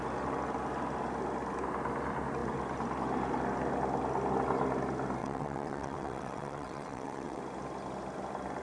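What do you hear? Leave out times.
Firefighting helicopter's engine and rotor heard from a distance.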